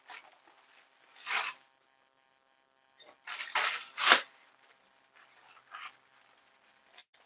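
Plastic poly bags crinkling and rustling as packaged scrub tops are handled and pulled open, in a few short bursts, the loudest about three and a half to four and a half seconds in.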